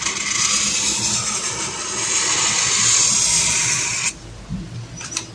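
Thick Staedtler permanent marker drawn in one long stroke across paper: a soft, even scratchy hiss for about four seconds that starts and stops abruptly, then a single click near the end.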